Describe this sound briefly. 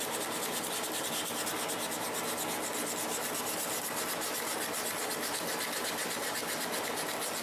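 Hand filing on a Belgian M1924 bayonet's wooden grip scales where they meet the guard: steady, rapid scraping strokes that smooth and blend the scales into the fittings.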